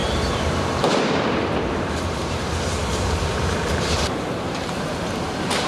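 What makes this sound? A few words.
explosion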